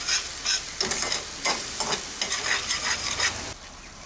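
Spatula scraping and stirring a masala paste of onion, ginger-garlic and tomato as it fries in oil in a metal kadai, in quick repeated strokes over a steady sizzle. The masala is being fried down (koshano) in the oil. Near the end the stirring stops and only a quieter sizzle of the bubbling paste remains.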